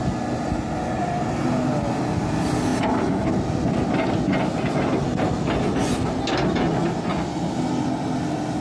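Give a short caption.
Tracked hydraulic excavator digging in earth: its diesel engine running steadily under load.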